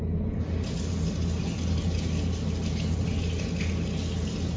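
Water running steadily from a kitchen tap, turned on about a second in, over a steady low hum.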